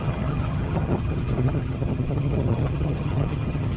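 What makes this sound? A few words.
tow truck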